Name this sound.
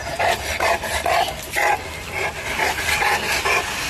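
dog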